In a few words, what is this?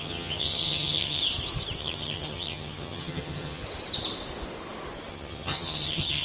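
songbird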